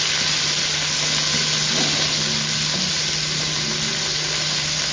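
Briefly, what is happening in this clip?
Chili paste of fried shallots, garlic and blended bird's-eye chillies sizzling in oil in a nonstick wok as a silicone spatula stirs it: a steady frying hiss.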